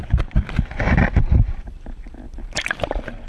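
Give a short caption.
Canal water sloshing and dripping around a GoPro as it is moved under and up through the duckweed-covered surface.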